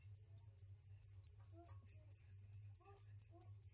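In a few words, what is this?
cricket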